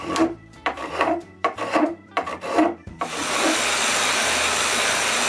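Hand plane taking several quick strokes along the edge of a wooden bookend support, each a short shaving rasp. About three seconds in, an electric orbital sander starts on the maple and runs steadily.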